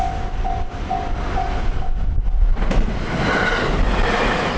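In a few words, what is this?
train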